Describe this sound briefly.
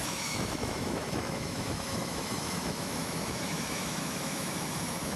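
Jet engines of carrier aircraft running on the flight deck.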